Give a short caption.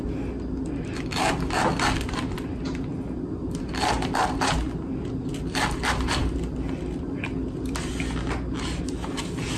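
A kitchen knife slicing into the flesh of a halved pineapple, scoring it in crosswise cuts.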